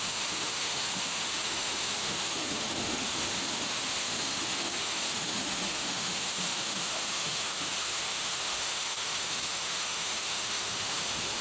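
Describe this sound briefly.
Heavy summer storm rain pouring steadily onto a flooded paved square, with water splashing on the ground.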